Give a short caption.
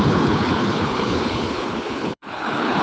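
Ocean surf washing up a sandy beach and breaking against rocks: a continuous rush of foaming water that swells and eases.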